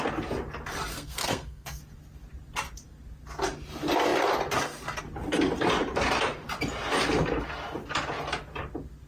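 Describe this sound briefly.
Irregular knocks, clicks and rustling, as of objects being handled and set down.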